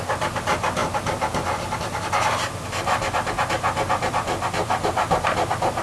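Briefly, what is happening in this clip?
Soft pastel stick scrubbed over pastel paper in small circular strokes: a quick, rhythmic scratchy rubbing.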